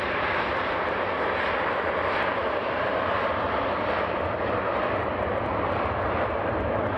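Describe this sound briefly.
US Airways Airbus A321 jet airliner on its takeoff roll, both engines at takeoff thrust.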